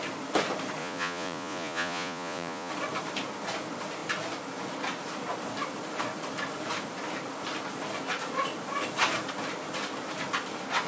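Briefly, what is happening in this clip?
Motorized treadmill running at walking pace, its motor and belt giving a steady hum, with scattered footfalls of a person and a large Labrador walking on the belt together. The dog pants.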